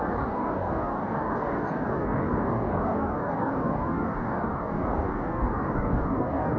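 Steady, loud rushing noise with no distinct events; no goose calls stand out.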